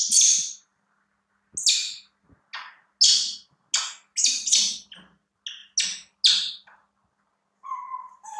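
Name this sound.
monkey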